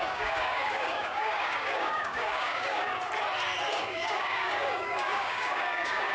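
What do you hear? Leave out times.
Wrestling crowd cheering and shouting, many voices at once.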